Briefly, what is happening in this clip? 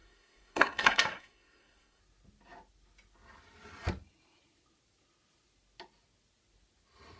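A steel chisel drawn along the edge of a clamped card scraper in about eight short, irregular metal-on-metal scraping strokes.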